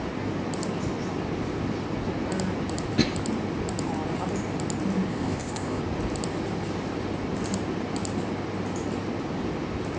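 Scattered clicks of computer mice and keyboards over steady room noise, with one sharper click about three seconds in.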